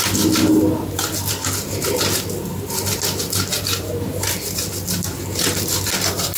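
Boiled potatoes being grated on the coarse side of a hand grater: faint, repeated scraping strokes, about three a second, with one sharper click near the end.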